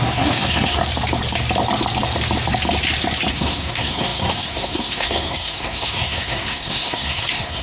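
Water gushing in a steady stream out of an RV water heater's open drain-plug hole, pouring and splashing over the access door onto the ground as the tank drains.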